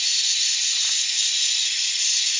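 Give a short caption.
Benchtop bandsaw cutting a solid-wood board: a long, steady, high hissing cut with a whine.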